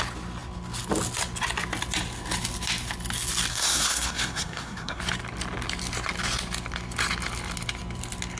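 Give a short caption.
Plastic blister pack of replacement wedge-base brake-light bulbs being torn open.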